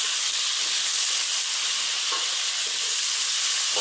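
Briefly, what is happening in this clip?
Beef slices, garlic and onion sizzling in hot oil in a wok as they are stir-fried, with a steady hiss. A metal spatula scrapes and clinks sharply against the wok a few times, the last clink ringing briefly.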